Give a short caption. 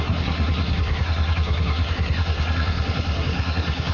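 2013 Kawasaki Ninja 250's parallel-twin engine idling.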